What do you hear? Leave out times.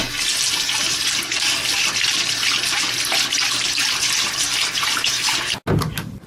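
Bathroom sink faucet running, water splashing into the basin.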